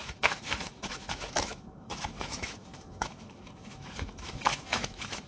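A deck of tarot cards being shuffled and handled: an irregular run of short, crisp flicks and taps.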